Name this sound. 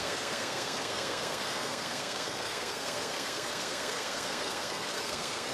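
rain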